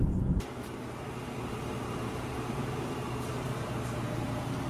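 Car road rumble for the first half second, then a sudden cut to a steady whooshing of fan or blower noise in a small tiled room.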